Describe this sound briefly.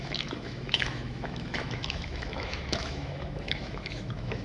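Chewing and tearing of thick Kashmiri naan.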